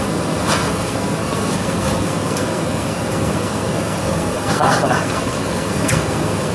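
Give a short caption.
Wheel dolly casters rolling a car across a concrete floor: a steady low rumble.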